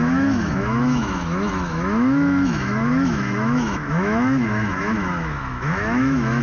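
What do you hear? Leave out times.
Mountain snowmobile's two-stroke engine being blipped and revved over and over while riding through deep powder.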